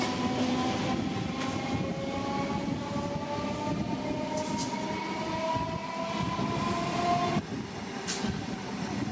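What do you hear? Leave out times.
Indian passenger train running past at speed: a steady rumble of wheels on rails.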